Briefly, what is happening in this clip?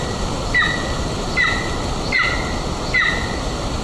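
Golden eagle calling.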